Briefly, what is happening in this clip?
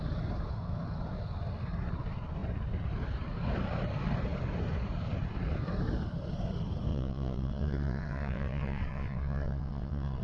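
Steady low rumble of a car driving: road and engine noise.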